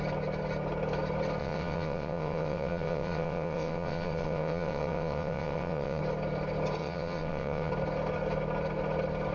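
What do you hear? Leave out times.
Polaris RZR XP 1000 side-by-side's parallel-twin engine running steadily while the vehicle drives along a gravel dirt road, the drone holding an even pitch and level throughout.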